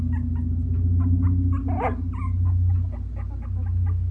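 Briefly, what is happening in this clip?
Two-week-old Havanese puppies whimpering and squeaking.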